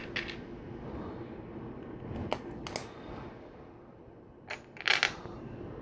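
Plastic LEGO Technic parts clicking and clattering as a bent lift arm and friction pins are handled and fitted: several short, sharp clicks, the loudest at the start and about four and a half seconds in.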